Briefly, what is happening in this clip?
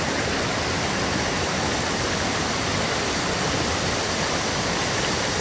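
Shallow stream rushing over rocks and small cascades: a steady wash of running water.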